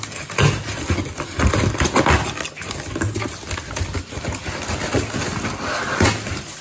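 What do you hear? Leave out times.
Cardboard shipping box being torn open by hand: irregular ripping and crackling of cardboard.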